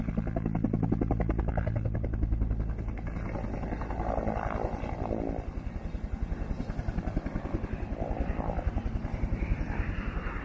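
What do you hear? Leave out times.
Bell UH-1N Huey helicopter lifting into a low hover, its two-blade main rotor beating in a rapid, even pulse over the steady hum of its twin turboshaft engines.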